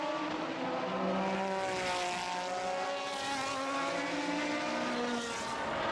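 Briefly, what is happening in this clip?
Porsche GT3 RSR racing cars' flat-six engines running hard through corners, pitch climbing with each gear and dropping on lifts and downshifts.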